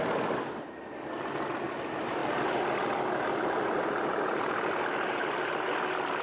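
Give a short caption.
Diesel-hauled train heard from an open carriage window: the wheels clatter over the rail joints in a regular clickety-clack.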